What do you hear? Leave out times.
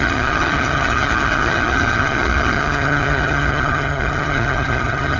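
Honda TRX250 ATV's single-cylinder engine running steadily while the quad drives along a snowy trail.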